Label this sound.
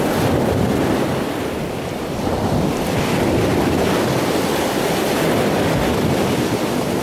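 wind and waves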